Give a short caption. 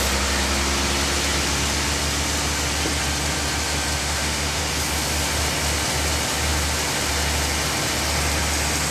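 Large sawmill bandsaw running steadily as it rips through a big hardwood slab, with a constant machine hum.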